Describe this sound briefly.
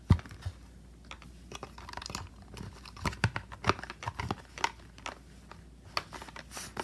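Hands handling plastic toys.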